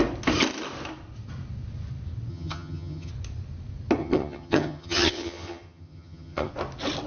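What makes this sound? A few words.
power drill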